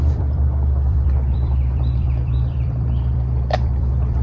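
Outdoor lakeside ambience: a steady low rumble, with a few faint bird chirps in the middle and two sharp clicks, one at the start and one about three and a half seconds in.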